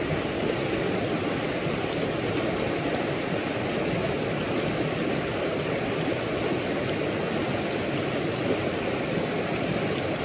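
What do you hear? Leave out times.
Steady rush of a shallow river flowing over its bed, with a thin steady high-pitched hum above it.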